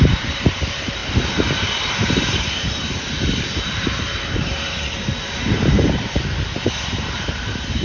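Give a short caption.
Dassault Falcon 900 trijet's turbofans running at low power as it taxis, a steady distant whine and hiss. Irregular gusts of wind rumble on the microphone.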